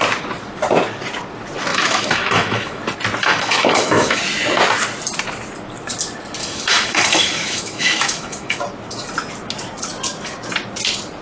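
Scattered small clicks and knocks of a MacBook and its cables being handled on a workbench, with a USB-C power cable plugged into the laptop's side port near the end.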